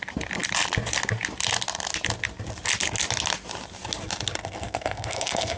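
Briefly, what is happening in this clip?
Clear plastic bag crinkling and rustling as hands handle and open it to get a pin out: irregular crackles throughout.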